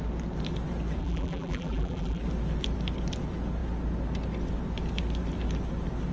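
Light, irregular clicking and ticking of a ratchet and extension snugging down ARP connecting-rod cap bolts, over a steady low hum.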